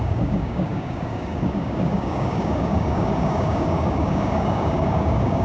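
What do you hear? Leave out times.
Sotetsu 9000 series electric train running through a station at speed without stopping, with the steady noise of wheels on rail.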